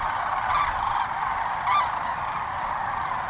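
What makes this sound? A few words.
crane flock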